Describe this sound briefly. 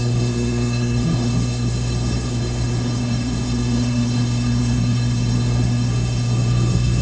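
Steady low electrical hum with faint hiss, unchanging throughout, with no other sound.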